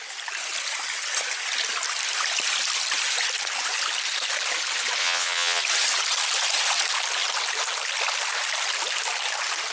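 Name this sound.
stream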